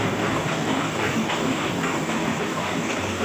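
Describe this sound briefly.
Small sheet-fed offset printing press running: a steady mechanical clatter with many fine, rapid clicks over a low hum.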